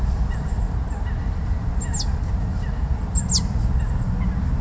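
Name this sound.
blue tit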